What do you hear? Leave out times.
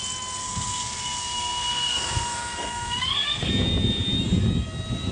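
Electric motor and propeller of a radio-controlled Profile Kellett kit gyrocopter whining steadily in flight.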